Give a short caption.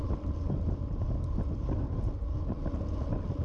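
Wind rushing over the microphone of a bike-mounted action camera at riding speed: a loud, steady rumble with a faint steady tone running through it.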